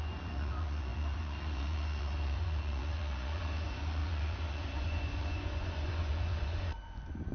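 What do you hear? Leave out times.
Iveco city buses' engines running as they idle and drive past.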